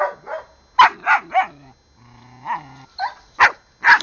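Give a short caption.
Puppy barking at a cat in quick runs of two or three high, sharp barks.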